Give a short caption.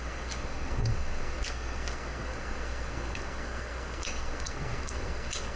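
Close-miked eating sounds: irregular sharp clicks and mouth smacks of chewing, with metal chopsticks working in a pot of kimchi stew.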